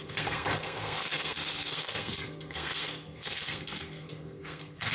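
Parchment baking paper rustling and crinkling as a sheet of scored cracker dough is lifted and slid into a metal baking tray, with a few light clicks and one sharp knock near the end.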